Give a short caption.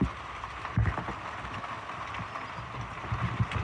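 Steady hiss of a hailstorm.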